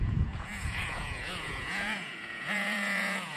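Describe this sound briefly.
Traxxas Slash RC truck's motor revving up and down over and over as it accelerates, slows and turns, with tyre noise on gravel.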